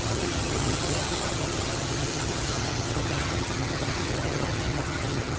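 Steady wind buffeting the microphone, heaviest as a low rumble, over the rush of water churned up in a ferry's wake.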